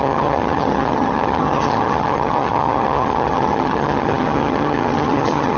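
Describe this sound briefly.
Running sound inside a JR 209 series 3100 electric train car with MT73 traction motors and GTO-VVVF control, cruising at a steady speed. It is a steady rumble and hum whose pitch holds level, with wheel clicks over the rail joints now and then.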